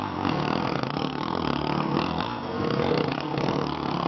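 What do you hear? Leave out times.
Dirt bike engines revving hard on a steep climb, the revs rising and falling again and again.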